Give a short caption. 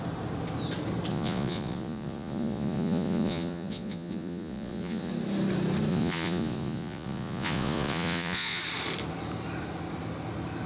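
Electric car polishing machine with a foam pad running on car paint, spreading cutting compound over a door panel at low speed.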